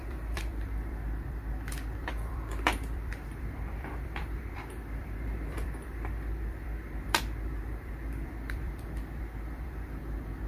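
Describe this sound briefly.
Scattered light clicks and taps of multimeter test leads, alligator clips and a plastic USB tester being handled on a wooden tabletop, over a steady low hum.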